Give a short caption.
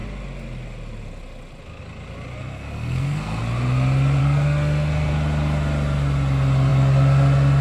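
Vehicle engine revving up and down.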